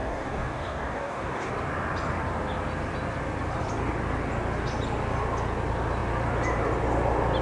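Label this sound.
traffic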